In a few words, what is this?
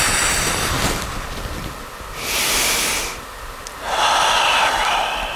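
breathing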